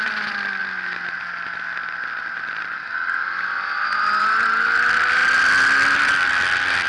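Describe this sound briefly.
Sports motorcycle engine heard from on board at racing speed, its revs rising and falling over and over as the rider accelerates and brakes around the circuit.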